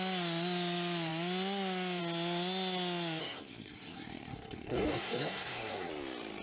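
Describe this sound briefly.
Stihl MS 362 two-stroke chainsaw cutting into a spruce trunk at full throttle, its engine pitch wavering as the chain bites into the wood.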